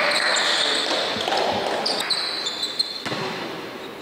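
Game sounds on an indoor basketball court: a ball bouncing on the floor with a few sharp knocks and short high sneaker squeaks over a hall's background noise, fading gradually.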